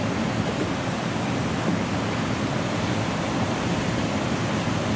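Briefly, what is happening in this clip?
Steady rush of river water pouring through the open gates of a lock weir and churning into whitewater below.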